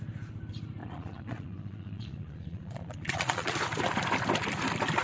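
A hand sloshing and scrubbing a plastic toy in foamy muddy water, with splashing that starts about three seconds in and is the loudest sound. Before it, light clicks of plastic toys being set down, over a steady low hum.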